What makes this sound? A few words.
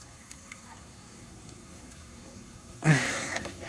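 breathing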